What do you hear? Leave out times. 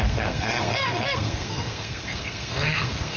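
Farmyard poultry calling.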